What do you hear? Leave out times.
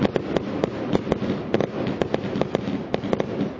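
Fireworks display.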